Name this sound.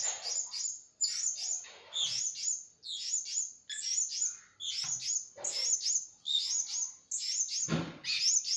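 hanging parrot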